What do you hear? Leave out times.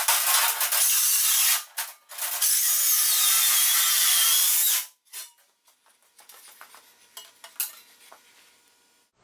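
Circular saw cutting metal diamond plate.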